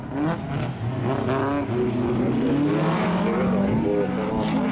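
Historic rallycross cars' engines revving hard as they race on the circuit, several engines overlapping, their pitch rising and falling.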